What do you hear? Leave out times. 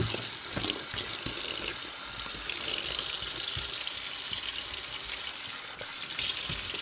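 Kitchen tap running hard into a stainless steel sink onto a heap of smelt, with water splashing over the fish and a few sharp knocks.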